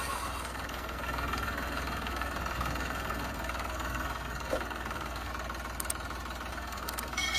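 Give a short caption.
Dubbed-in tractor engine sound running steadily.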